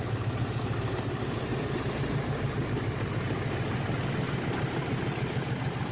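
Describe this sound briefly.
British Rail Class 50 diesel locomotive working steadily with a low engine hum as it hauls a train of coaches past and away, with rail noise from the coaches.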